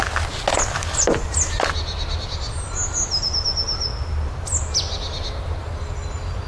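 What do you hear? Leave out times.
Woodland birds chirping, with short descending calls and a high trill, over a low steady rumble.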